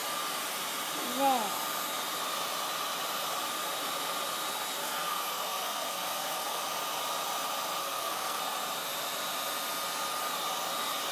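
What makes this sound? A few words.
hair dryer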